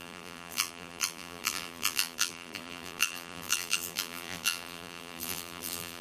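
Steel spoon tapping and scraping against a glass bowl, a quick irregular run of sharp clinks, as thick ground coconut paste is knocked out into a pot of vegetables.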